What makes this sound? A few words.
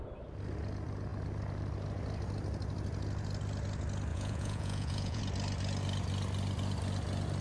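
jet aircraft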